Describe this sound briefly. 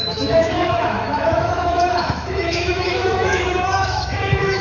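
Basketball bouncing on a concrete court during play, with players and onlookers shouting and talking over it.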